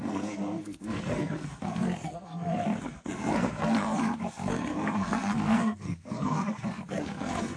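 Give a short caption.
A lion and a tiger fighting, roaring almost without a break.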